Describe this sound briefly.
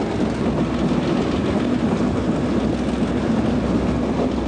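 Diesel passenger train running, heard from the coach window with a steady low engine drone and rail noise.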